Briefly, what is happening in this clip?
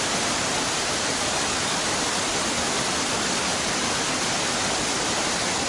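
Mountain waterfall, white water cascading down over boulders in a steady, unbroken rush.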